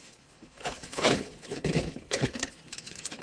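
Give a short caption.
Payphone being used.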